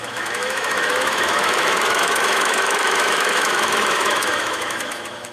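A small machine clattering rapidly and steadily; it starts suddenly, grows louder toward the middle and fades out near the end.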